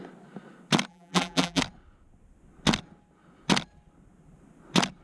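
Airsoft gun firing about eight sharp single shots at an irregular pace: a quick run of four, then single shots about a second apart.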